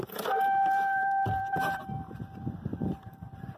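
The ignition key clicks to on, then the car's dashboard warning buzzer sounds one steady high tone for about three seconds, fading after the first couple of seconds under rustling and knocking handling noise.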